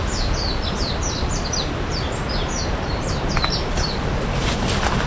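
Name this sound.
bird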